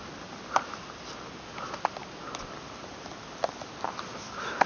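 Pummelo being peeled by a rubber-gloved hand: soft tearing of the thick spongy pith and peel, with scattered small snaps and clicks at irregular moments.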